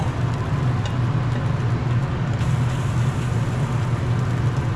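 Gas wok burner running with a steady low roar under a wok of stir-frying egg and vegetables, with a few light ticks of the metal spatula against the wok.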